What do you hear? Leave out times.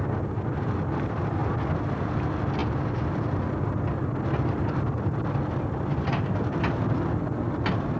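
Scattered metal knocks and clanks from work on the underside of a Fiat 127.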